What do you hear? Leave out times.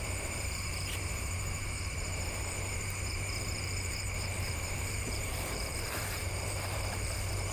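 A river flowing steadily with a constant chorus of night insects calling in high, pulsing trills over it. There are a few faint clicks from handling gear.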